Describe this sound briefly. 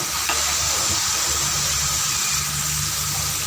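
Hot cooking oil sizzling steadily in a wok of frying sweet potato sticks as sugar melts in it for caramelizing.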